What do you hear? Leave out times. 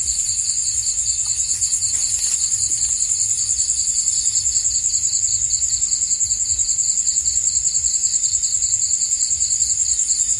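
A chorus of night insects trilling steadily and high-pitched, with a few faint clicks now and then.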